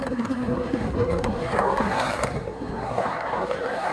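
Skateboard wheels rolling and carving on the smooth concrete of a skate bowl, a continuous rolling rumble that swells and eases with the turns, with a sharp click of the board at the start.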